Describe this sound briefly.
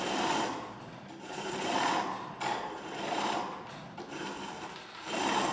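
Chisel cutting a wooden handle spinning on a foot-powered pole lathe.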